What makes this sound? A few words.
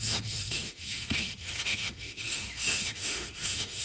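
digging tool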